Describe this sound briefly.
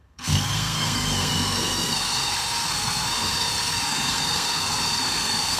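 Cordless drill with a Forstner bit boring a hole through a click-lock flooring plank.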